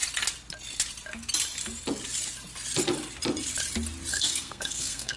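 Audio composition made from the sounds of found street tools: irregular sharp taps and knocks, with a low steady hum coming in about four seconds in.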